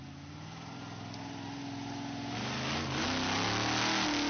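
Monster truck engine revving as the truck accelerates past, its pitch climbing and the sound growing louder over the second half.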